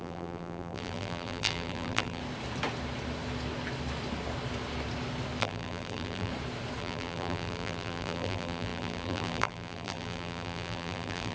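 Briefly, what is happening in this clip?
Restaurant kitchen at work: a steady rushing din of cooking equipment.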